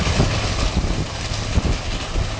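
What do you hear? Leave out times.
Two supercharged nitromethane Funny Car V8 engines idling loudly and unevenly at the drag strip starting line.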